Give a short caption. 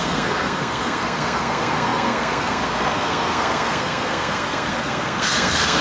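Steady city road traffic noise.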